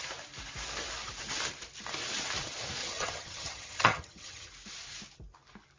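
Aluminium foil crinkling and rustling as it is pulled off the base of an upturned metal cake ring, with one sharp knock about three and a half seconds in, then fading out.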